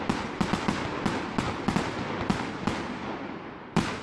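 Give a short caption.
A 100-shot, 30 mm fireworks cake (Color Coco Tree with colour tails) firing its last shots.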